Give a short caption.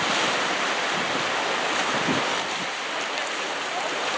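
Small sea waves washing onto a stony beach.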